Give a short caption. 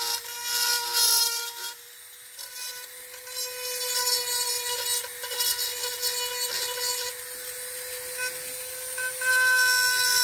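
Dremel rotary tool running with a steady high whine as its bit grinds into the cracks of a cast aluminum chainsaw side cover, roughening them for JB Weld. The grinding rasp comes and goes in several stretches as the bit is pressed to the metal.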